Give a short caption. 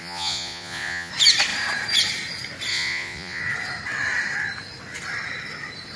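Scattered short bird calls, repeated at irregular intervals, some of them crow-like caws.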